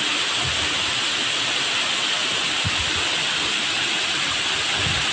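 A tall waterfall rushing steadily as it pours down a rock face into a pool. A couple of brief low bumps come about two and a half and five seconds in.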